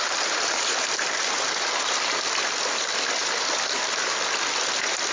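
Steady rushing of running water, like a stream or trickle flowing over rock.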